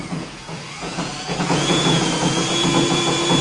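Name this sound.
power tool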